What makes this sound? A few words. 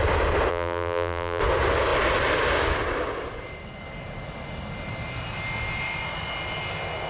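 jet airliner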